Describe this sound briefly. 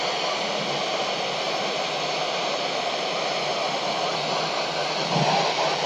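Steady FM receiver hiss from a Kenwood dual-band handheld radio tuned to 145.800 MHz, the space station's voice downlink, with no clear signal yet coming through.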